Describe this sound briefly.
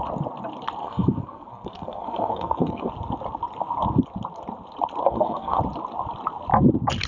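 Muffled underwater sound from a camera in its waterproof housing: constant bubbling, gurgling and knocking of water as a snorkeler swims.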